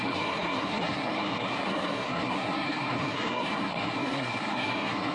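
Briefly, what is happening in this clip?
Helicopter turbine engines and rotor running on the ground: a steady rush of noise with a high whine held on one pitch.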